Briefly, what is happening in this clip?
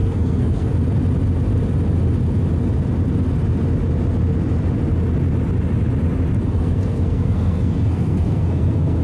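Airbus A320 cabin noise in flight.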